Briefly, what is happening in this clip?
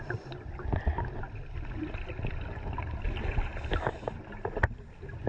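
A scuba diver's regulator exhausting bubbles, heard underwater through the camera housing.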